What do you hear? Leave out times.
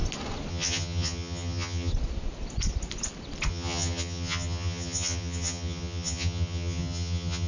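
Northern cardinals and a dark-eyed junco pecking at birdseed on a ledge beside the microphone: an uneven run of sharp ticks and clicks, with short high chip calls.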